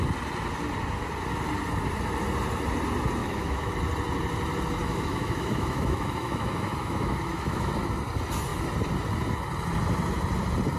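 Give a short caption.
Diesel engines of dump trucks and excavators running steadily as they work a mud pit.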